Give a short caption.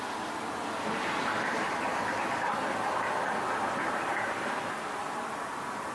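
Hookah water bowl bubbling as smoke is drawn through the hose, a rapid crackling gurgle.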